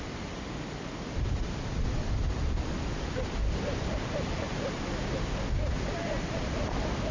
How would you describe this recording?
The highest mountain in the České středohoří, Milešovka (837m), also known as Hromová hora, Milleschauer, Donnersberg is the windiest place in the Czech Republic. The average wind speed is 30.5 km / h, with no wind on average 8 days a year, on average 280 days a year there is a strong wind, there are about 35 storms a year. If it is clear you can see from the top the Giant Mountains, the Jizera Mountains, the Šumava Mountains and sometimes the Alps. The Poet Petr Kabeš watched the weather at the Meteorological Observatory from 1974 to 1977. I tested how the wind could handle the stretched rubber band.